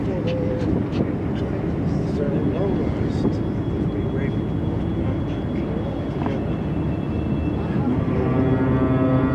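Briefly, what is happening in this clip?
Indistinct voices nearby.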